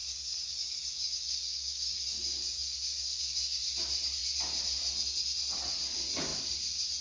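Cubes of pork fat (torresmo) sizzling in oil in an aluminium pot on a gas stove, a steady high hiss. A few faint knocks come in from about three and a half seconds in.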